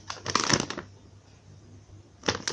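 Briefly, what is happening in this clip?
Clear plastic packaging bag crinkling as it is handled and opened to free a squishy toy, in four bursts with short pauses.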